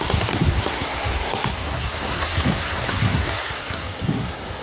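Steady rain falling in woodland, with individual drops landing close by as irregular ticks.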